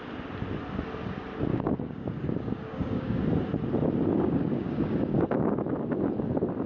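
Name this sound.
wind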